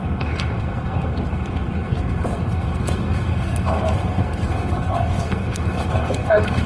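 A young horse and its handler walking on a dirt paddock, with soft hoof and boot steps and scattered short ticks. A few brief vocal sounds are heard, the loudest a short call about six and a half seconds in.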